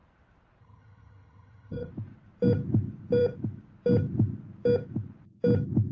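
Heartbeat thumps with a patient monitor's short beep on each beat, at a steady rate of about 80 beats a minute, starting about one and a half seconds in.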